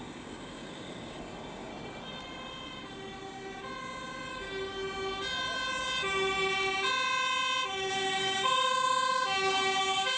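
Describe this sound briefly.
MAN fire engine sounding a two-tone siren, alternating high and low notes, growing louder as it approaches.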